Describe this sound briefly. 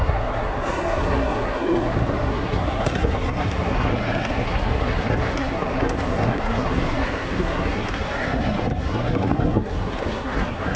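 Mountain bike ridden at race pace on a dry dirt trail, heard from a handlebar-mounted action camera: steady wind buffeting the microphone and tyre rumble, with frequent small knocks and rattles from the bike over bumps.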